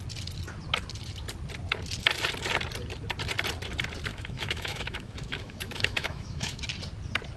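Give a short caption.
Seashells, mostly clam shells, clicking and clattering against each other and the wood as they are set by hand into a hollow in a wooden board.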